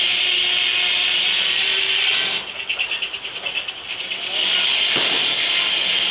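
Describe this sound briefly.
Large circular sawmill blade ripping a board off a burr oak log, a loud steady rasp.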